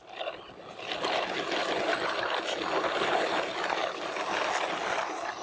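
Hard plastic wheels of a string-linked convoy of toy trucks rolling over rough asphalt: a steady rolling noise that builds about a second in and fades just before the end.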